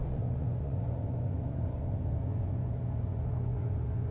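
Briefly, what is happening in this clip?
Boat motor running steadily at low speed, a constant low hum.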